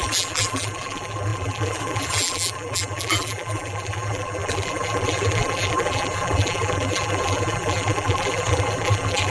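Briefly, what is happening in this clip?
KitchenAid tilt-head stand mixer running steadily, its motor humming as the beater mixes a butter, sugar and egg cake batter.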